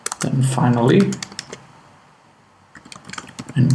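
Typing on a computer keyboard: a quick run of keystrokes near the start and another about three seconds in.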